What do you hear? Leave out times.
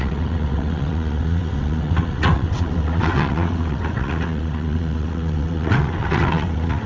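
Diesel engine of a Caterpillar 320D hydraulic excavator running steadily under load while it loads soil into a dump truck.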